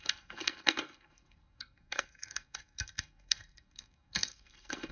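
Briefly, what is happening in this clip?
Utility-knife blade shaving and scraping a bar of dry soap: a run of short, crisp crunching strokes at an irregular pace, with brief pauses between bursts.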